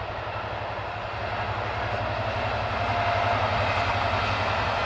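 Freightliner Class 66 diesel locomotive, with its two-stroke EMD diesel engine running with a low rhythmic throb, hauling a train of wagons and growing louder as it approaches.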